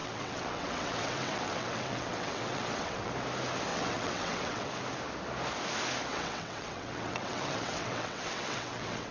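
Wind buffeting the microphone and water rushing past the hull of a Sea Ray cruiser underway through choppy water, over the steady low drone of its engine.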